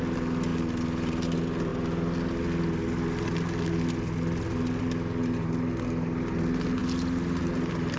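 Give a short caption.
Walk-behind petrol rotary lawn mower engine running steadily while it is pushed over grass.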